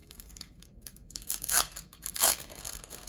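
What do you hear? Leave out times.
Foil wrapper of a 1991 Pro Set PGA Tour card pack crinkling and tearing as it is pulled open by hand.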